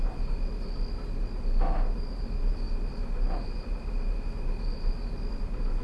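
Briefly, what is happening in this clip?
Steady high insect trill, cricket-like, over a low rumble of ambience.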